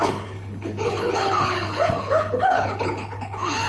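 A group of toddlers laughing and squealing together. The laughter grows louder about half a second in.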